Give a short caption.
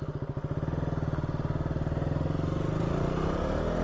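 KTM 200 Duke's single-cylinder engine under way and accelerating, heard from the rider's seat.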